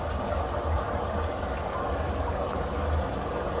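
Steady wash of trickling pool water, with a low hum under it.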